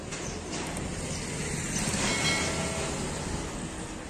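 Street traffic noise: a motor vehicle running and passing, swelling a little past halfway over a low steady hum.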